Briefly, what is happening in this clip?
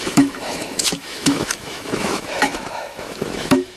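Irregular sharp knocks and clacks, about six in all, from handling logs and a tie-down strap on a log sleigh's bunks.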